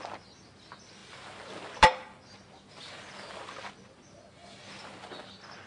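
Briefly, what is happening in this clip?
A squeegee pushed in repeated wet, swishing strokes through foamy wash water on a soaked shag carpet, working the soapy water out of the pile.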